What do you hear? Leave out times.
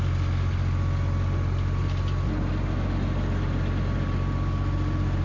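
Lamborghini tractor's diesel engine running steadily while the tractor drives a rear flail mower along the trail, with a steady whine over the engine note; it grows slowly louder as the tractor comes near.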